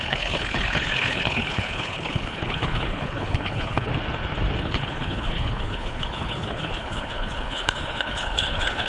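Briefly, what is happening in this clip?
16mm-scale garden railway trains running on the track: the steady sound of small model locos and their wheels.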